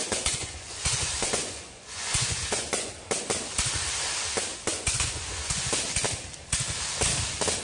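Aerial fireworks going off in quick succession: many sharp bangs and crackles over a continuous hiss as shells launch on sparkling trails and burst overhead.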